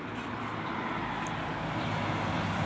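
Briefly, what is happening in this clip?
A motor vehicle passing by.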